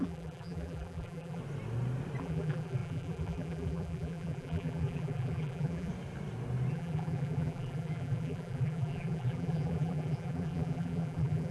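Steady low hum of an idling vehicle engine, with faint scattered bird chirps and small ticks above it.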